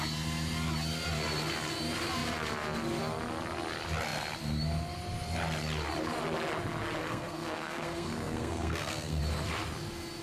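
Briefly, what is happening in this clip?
Align T-REX 700E electric RC helicopter spooling up.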